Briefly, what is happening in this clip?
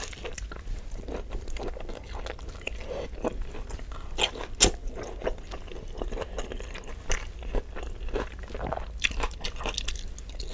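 Close-miked eating: a person biting into and chewing fried spring rolls (lumpia) and other food, with repeated crunches and irregular chewing clicks.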